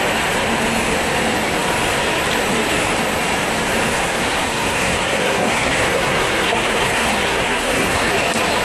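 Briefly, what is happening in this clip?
Steady ambient din with indistinct voices mixed into it, even in level throughout with no distinct events.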